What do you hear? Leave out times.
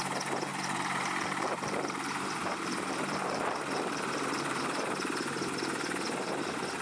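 Boeing AH-64 Apache attack helicopter running.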